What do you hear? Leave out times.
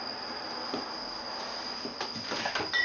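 Kitchen handling sounds.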